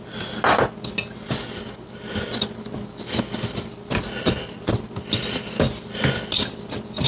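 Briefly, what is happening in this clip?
Hands kneading soft sourdough dough in a mixing bowl.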